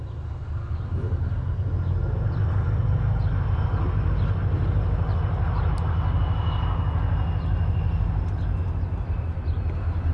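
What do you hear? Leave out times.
CSX diesel-electric road locomotive running at low speed.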